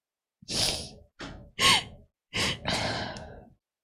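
A woman crying: about four shaky, breathy sobs and sighs, one of them with a short falling whimper near the middle.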